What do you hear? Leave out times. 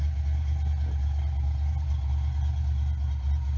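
Fox-body Mustang GT's 5.0-liter (302) small-block Ford V8 idling steadily, freshly started after a complete engine and interior wiring harness replacement.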